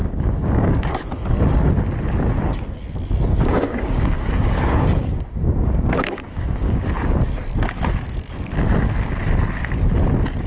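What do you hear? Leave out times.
Wind buffeting the microphone of a rider-mounted camera on a moving mountain bike, mixed with tyres crunching over packed gravel and frequent knocks and rattles from bumps on the track.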